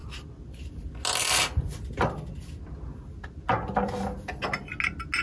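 Small metal clicks, scrapes and ringing clinks from a Zippo lighter's steel insert and case being handled during refilling. A short sharp rasp comes about a second in, and the clinks gather toward the end.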